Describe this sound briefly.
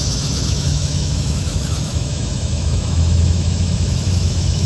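Outdoor ambience.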